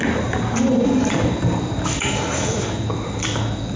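A person eating mutton curry and rice by hand: quiet chewing and mouth sounds with scattered small clicks.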